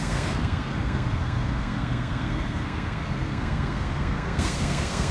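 Airbus A319 jet engines running with a steady low rumble; the higher hiss drops away about half a second in and returns near the end.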